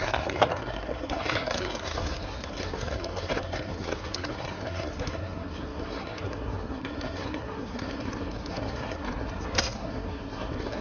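Leaves and branches rustling and twigs crackling as a person pushes on foot through dense overgrown brush, over a steady low rumble. A single sharper snap comes near the end.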